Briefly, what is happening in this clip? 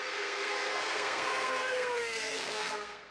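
Norma M20 F sports-prototype race car passing flat out.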